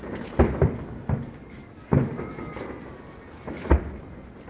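Aerial firework shells bursting overhead: about six loud bangs at irregular intervals, each trailing off into a short echo.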